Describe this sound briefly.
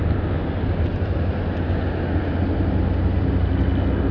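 Road traffic.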